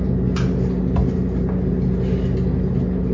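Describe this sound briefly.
Steady low mechanical hum, like a running kitchen appliance, with a few short sharp clicks and taps.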